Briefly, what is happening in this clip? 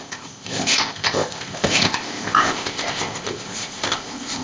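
Handheld belt sander being worked into a wooden stand, a long run of short wooden knocks and scrapes.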